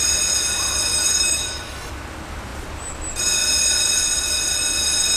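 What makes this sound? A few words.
warning bell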